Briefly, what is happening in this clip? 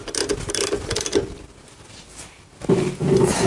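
Hand ratchet wrench clicking in runs of rapid clicks as the bolts of a motorcycle's rear brake caliper are tightened.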